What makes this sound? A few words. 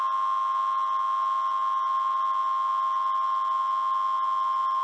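emergency alert tone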